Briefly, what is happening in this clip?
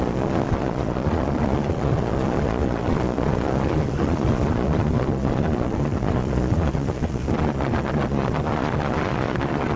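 Wind buffeting the microphone over rushing water and spray from a speedboat under way, with its outboard motor running underneath.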